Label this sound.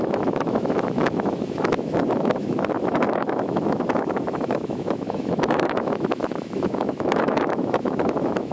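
wind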